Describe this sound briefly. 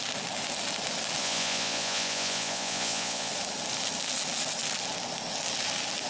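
Vegetable scraps sizzling and crackling in oil on a hot iron plate over a single gas burner, with a steady rush beneath.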